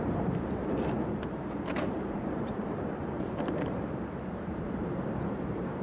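Steady hum of road traffic, with a few light clicks about one and a half and three seconds in.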